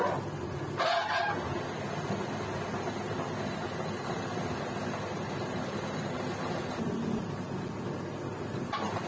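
A metal lathe running with a steady machine drone, with a few short louder scraping bursts about half a second in and again near the end.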